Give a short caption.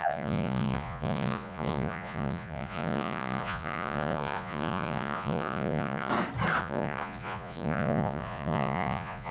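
A Chihuahua and a larger dog play-fighting.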